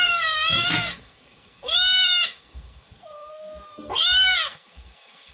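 Scottish kitten meowing loudly, begging for food at the sight of yogurt. A long meow ends about a second in, then come two more loud meows, with a softer, lower call between the last two.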